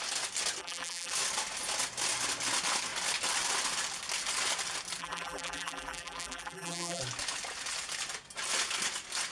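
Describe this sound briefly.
Aluminium foil crinkling and crumpling continuously as it is folded and pressed tightly by hand around a rack of ribs.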